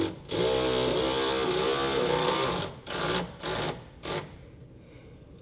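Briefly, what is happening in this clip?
A handheld power tool's motor running in long stretches with a brief break.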